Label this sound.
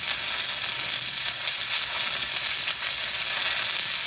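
welding arc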